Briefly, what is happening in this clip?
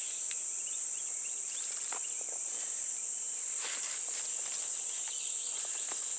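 Steady high-pitched chorus of insects, with a few faint scattered clicks and rustles as a coiled wire snare cable is handled.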